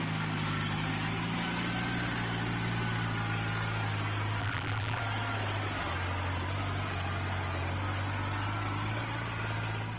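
Engine of a tracked rice-hauling carrier running steadily as it crawls through mud loaded with sacks of rice, with a faint wavering whine above the hum. The engine note shifts slightly partway through, and the sound fades out quickly at the very end.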